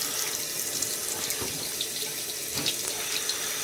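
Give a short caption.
Bathroom sink faucet running a thin, steady stream of water into the basin.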